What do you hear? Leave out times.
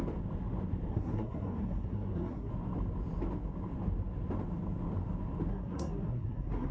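JR Kyushu 817 series electric train, motor car KuMoHa 817-1009, running steadily, heard from inside the car: a continuous rumble of wheels on rail under a faint steady motor tone.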